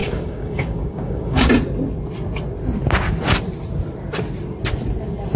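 Scattered wooden knocks and clacks of a picket garden gate being passed through, with footsteps on wooden decking; the loudest knocks come about one and a half seconds in and about three and a half seconds in.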